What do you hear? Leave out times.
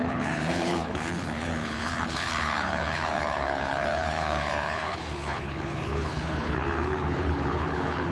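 Several 500-class kart cross buggies racing round a dirt track, their engines revving up and down and overlapping as they accelerate, back off and change gear.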